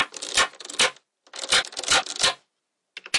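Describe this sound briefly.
Small magnetic balls clicking and snapping together as strips and chains of them are laid onto a slab of balls. The clicks come in quick clusters with short gaps, and a few longer stretches of rapid clattering.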